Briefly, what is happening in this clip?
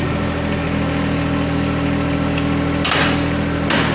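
A John Deere compact tractor's three-cylinder diesel engine running steadily.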